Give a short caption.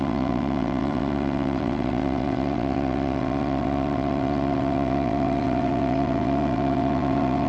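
Honda Civic Type R FN2's 2.0-litre four-cylinder engine on a cold start at about −16 °C.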